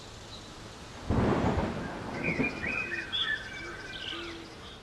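Recorded thunderstorm ambience: steady rain hiss with a clap of thunder about a second in that rumbles on, and short bird chirps over the rain in the second half. It cuts off abruptly at the end.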